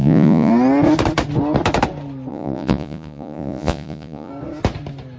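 Modified car engine revving up hard. A quick string of sharp exhaust bangs follows about a second in, then single loud pops roughly once a second as the revs drop, the whole sound getting fainter.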